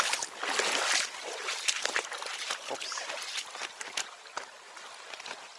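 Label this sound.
wading footsteps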